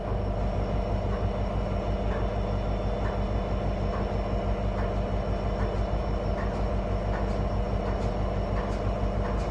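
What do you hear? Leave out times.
Diesel freight train running past with a steady low engine drone, its wheels clicking evenly over the rail joints.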